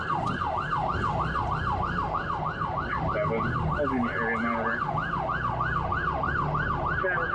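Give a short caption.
Police car siren in a fast yelp.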